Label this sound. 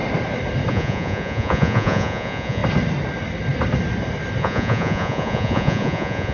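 freight train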